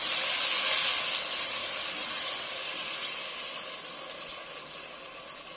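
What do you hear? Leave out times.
Water poured in a steady stream from a cup onto sugar and melted ghee in a hot pot, splashing.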